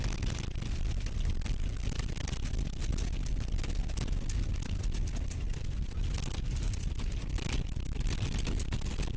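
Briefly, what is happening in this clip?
Loud, steady running noise of a moving bus heard from inside: engine and road rumble with a constant crackling rush over the top.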